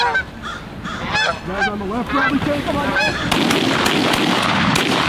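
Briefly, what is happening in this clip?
A flock of Canada geese honking, many short overlapping calls coming thick and fast.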